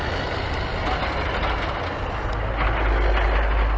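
Footsteps crunching on the gravel ballast of a railroad track, over a steady low rumble.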